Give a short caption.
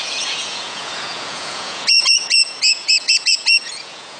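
Rainbow lorikeets calling.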